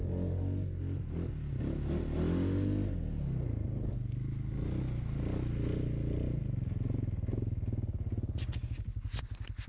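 Snowmobile engine running and revving as it drives through snow, its pitch rising and falling. Near the end it drops to a slow, pulsing idle, with a few sharp clicks.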